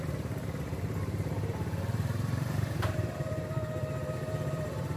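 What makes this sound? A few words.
motorcycle engine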